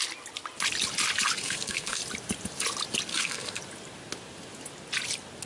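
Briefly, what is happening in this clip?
Hands splashing and sloshing in shallow muddy water, with drips and trickles as debris is lifted out.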